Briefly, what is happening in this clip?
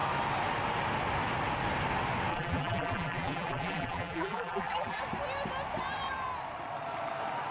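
A crowd cheering and whooping loudly through the liftoff of a Blue Origin New Glenn rocket.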